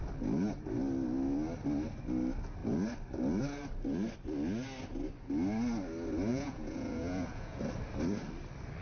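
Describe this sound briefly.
Enduro dirt bike engine heard from on board, revving up and down over and over as the bike is ridden along a rutted, muddy forest trail.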